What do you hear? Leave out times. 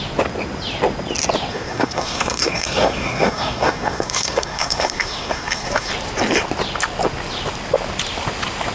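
Close-miked eating: irregular wet chewing and lip-smacking with crunchy bites of raw greens, and leaves rustling as herbs are torn off a bunch. A faint steady high tone runs underneath.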